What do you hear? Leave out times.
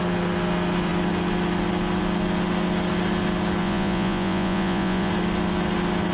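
Powered parachute's engine and pusher propeller running steadily at flight power.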